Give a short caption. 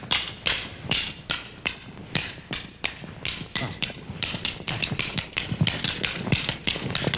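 Two pairs of rattan escrima sticks clacking against each other in a double sinawali partner drill.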